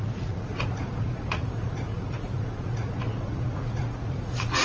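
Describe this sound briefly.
A person binge-eating soft cake with her hands, making wet chewing and mouth sounds. Several short, sharper sounds come at scattered points.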